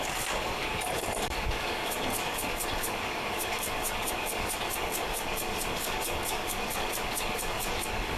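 Light, even ticking at about five ticks a second, starting about one and a half seconds in and stopping near the end, over a faint steady hum.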